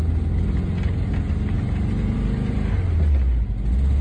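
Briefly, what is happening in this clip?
Air-cooled flat-four engine of a 1979 Volkswagen T2 campervan running under way, heard from inside the cab as a steady low drone. The engine note climbs.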